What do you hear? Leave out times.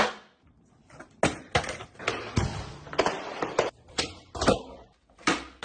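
Skateboards popping, hitting and landing on indoor floors and furniture.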